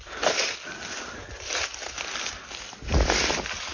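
Footsteps rustling through dry fallen leaves and grass, a few irregular steps, the loudest about three seconds in.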